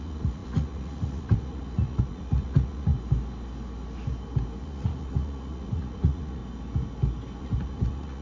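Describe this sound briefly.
A fork pressed repeatedly along the edge of calzone dough on a wooden cutting board, sealing it.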